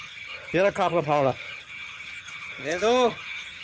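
A man's voice raised in two loud outbursts without clear words, about a second in and again near three seconds, over a steady background of frogs croaking.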